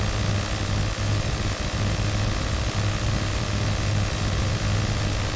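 Room tone: a steady low hum under an even hiss.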